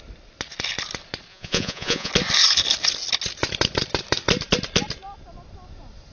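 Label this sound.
paintball marker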